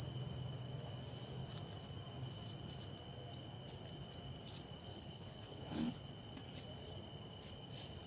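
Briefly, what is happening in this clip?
Night chorus of crickets and other insects: a steady high-pitched trill, joined by another insect's rapid pulsed chirps in short runs.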